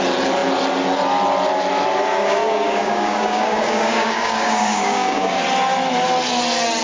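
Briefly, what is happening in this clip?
Several Pro Stock race car engines running hard at racing speed. Their overlapping engine notes rise and fall in pitch as the cars accelerate and ease off.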